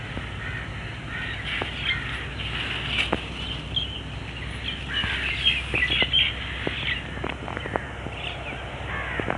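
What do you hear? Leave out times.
Birds chirping in many short, scattered calls, with a few sharp clicks among them.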